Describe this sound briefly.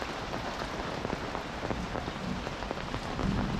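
Heavy rain falling steadily.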